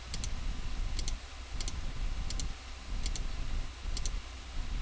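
Computer mouse button clicks, each a quick press-and-release double click, about six of them roughly a second apart, as items in a drop-down list are opened and picked. A steady low hum runs underneath.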